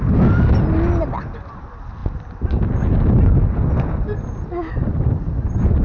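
Wind buffeting the microphone of a camera swinging on a rope nest swing, a low rumble that swells and dips with the swing, with a child's high voice calling out over it.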